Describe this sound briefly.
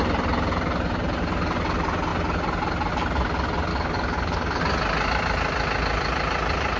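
Truck engine idling steadily, its tone shifting slightly a few times.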